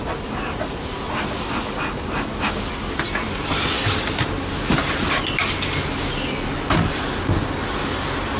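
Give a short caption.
Wooden hive cover being handled and lifted off a beehive: a few sharp knocks and clicks.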